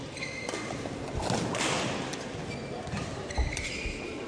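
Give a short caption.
Badminton hall ambience: distant voices murmuring, with scattered sharp hits and short shoe squeaks from play on neighbouring courts, echoing in the large hall.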